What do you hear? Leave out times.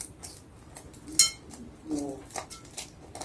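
Hard-boiled egg being peeled by hand: faint, irregular crackles and clicks of eggshell breaking away, with small shell pieces ticking against a porcelain plate.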